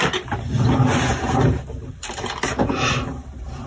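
Rummaging through a desk drawer: small objects clatter and knock irregularly as they are pushed about, in a search for scissors.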